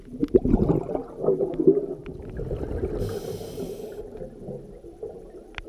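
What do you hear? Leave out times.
Scuba diver breathing through a regulator underwater, heard through the camera housing.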